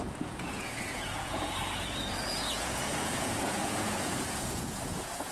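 GMC Canyon's 2.8-litre four-cylinder Duramax turbodiesel working under load as the pickup drives out of a river, tyres churning and splashing through the water and onto gravel.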